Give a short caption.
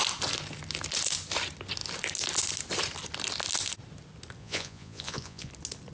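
Thick slime being pressed and stretched by hand, giving runs of sharp bubble pops.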